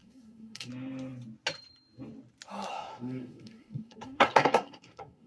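Clicks and rattles of a handheld curling iron being handled, with one brief high beep about a second in and a quick run of louder clicks near the end. A low murmur sounds at times behind them.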